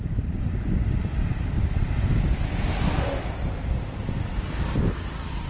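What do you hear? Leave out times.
Wind buffeting the microphone of a camera riding along a road, over the steady running noise of the moving vehicle.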